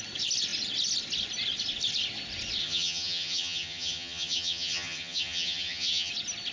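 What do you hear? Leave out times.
Several European greenfinches twittering and trilling together, a dense, unbroken run of high chirps.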